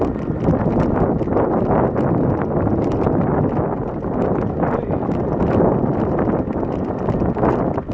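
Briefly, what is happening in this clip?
Wind buffeting the microphone during a bicycle ride on an asphalt path, with steady rolling noise and frequent small rattles and clicks from the bike.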